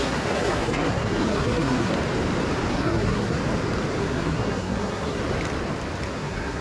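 Ocean surf washing over coastal rocks: a steady, continuous rush of water.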